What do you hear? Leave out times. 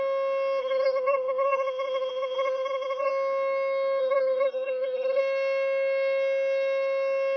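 ASC T-121 outdoor warning siren sounding a steady tone at one unchanging pitch, loud and without a rise or fall.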